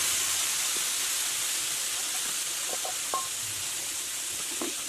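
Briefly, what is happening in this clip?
Chopped vegetables hissing and sizzling as they steam in a hot skillet with a little water. The hiss eases slightly as it goes on, with a few light knocks.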